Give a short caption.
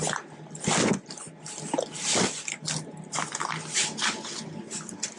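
Irregular crinkling and rustling of takeaway bags being handled and packed, with a few sharper knocks, over a faint steady hum.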